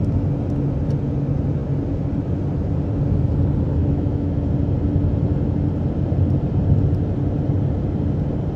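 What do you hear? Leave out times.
Steady road and engine noise heard from inside a moving taxi's cabin: a low hum of engine and tyres at cruising speed.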